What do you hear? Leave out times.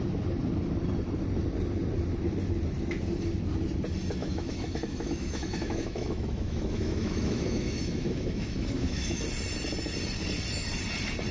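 Freight train cars rolling past with a steady heavy rumble.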